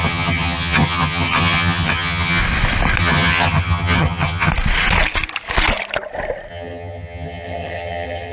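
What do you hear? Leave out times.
Wind buffeting and water spray rushing past an action camera on someone towed on a board behind a boat, with the board knocking over the chop.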